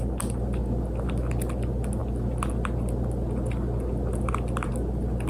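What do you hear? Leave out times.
Baby squirrel suckling from a feeding syringe.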